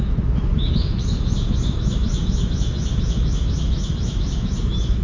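A small songbird sings a fast run of repeated high notes, each sliding slightly downward, about four a second for some four seconds, over a steady low rumble.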